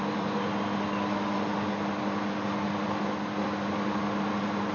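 Steady mechanical hum of running machinery: two low steady tones over an even hiss, with no knocks or tool clicks.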